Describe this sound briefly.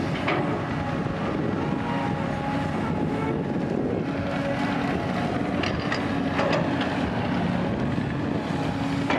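Caterpillar 320D tracked excavator's C6.4 diesel engine running under load while it digs, with a droning tone that steps up and down in pitch as the hydraulics work. Occasional short clanks come from the bucket and boom.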